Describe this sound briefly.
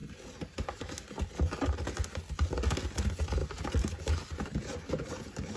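A stick blender being worked through a thick, foamy soap mixture in a plastic bowl.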